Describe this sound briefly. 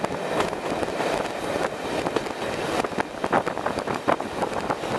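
Railway passenger coaches running along the track: a steady rumble of wheels on rail with many irregular clicks and knocks, plus wind rushing past an open carriage window.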